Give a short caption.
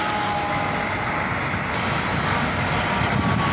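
Komatsu D20A crawler bulldozer at work: its diesel engine runs steadily.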